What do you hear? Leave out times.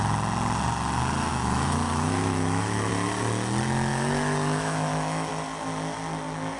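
A modified pulling tractor's engine running hard at full throttle as it drags the weight-transfer sled down the track.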